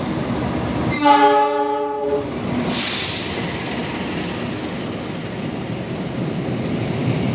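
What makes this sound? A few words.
train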